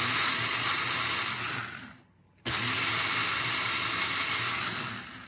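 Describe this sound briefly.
Ninja single-serve blender.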